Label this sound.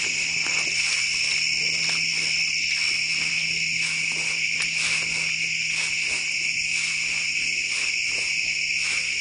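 insects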